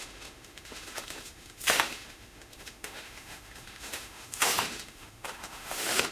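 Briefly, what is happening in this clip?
Clear plastic wrap being handled and pulled off a leather bucket bag, rustling throughout.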